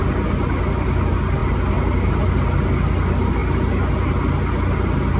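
Steady low rumble of an idling vehicle engine, with one brief click about a third of half a second in.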